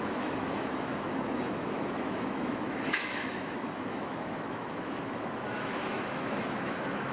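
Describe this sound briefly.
Steady outdoor rumble of distant road traffic and rail activity.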